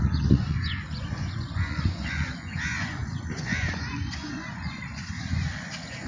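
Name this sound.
crow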